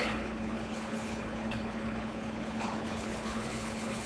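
Steady low hum over an even hiss, with a single light tap just after the start.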